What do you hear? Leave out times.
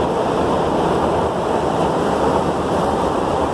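Steady rushing drone of an underground metro station's escalator and air handling, with a low hum underneath, heard while riding the escalator down.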